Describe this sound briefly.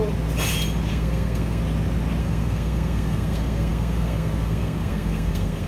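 Cummins L9N natural-gas engine of a New Flyer Xcelsior XN40 bus idling, heard from inside the cabin.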